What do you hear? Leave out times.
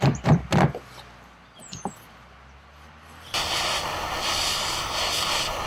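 Small handheld butane torch heating polyethylene for plastic welding: a few sharp clicks.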